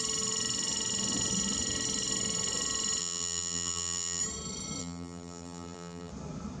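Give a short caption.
Level-crossing warning bell ringing loudly and continuously as the crossing activates for an approaching train.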